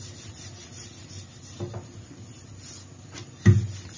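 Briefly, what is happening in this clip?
Wooden rolling pin rolling out a stiff sheet of maida-and-semolina dough on a granite countertop: a steady rubbing, broken by a few knocks.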